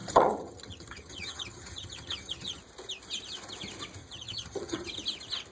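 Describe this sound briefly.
A brood of young chicks peeping constantly, many short high peeps overlapping.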